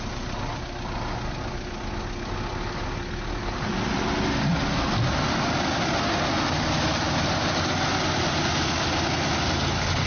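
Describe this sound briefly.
Off-road SUV's engine running and revving as it is driven through deep mud on a tow strap.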